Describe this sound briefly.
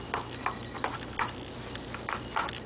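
A white mouse's claws clicking and tapping on a clear plastic tub.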